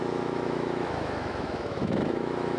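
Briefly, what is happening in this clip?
Briggs & Stratton Intek 19 hp engine on a zero-turn mower running steadily just after being started.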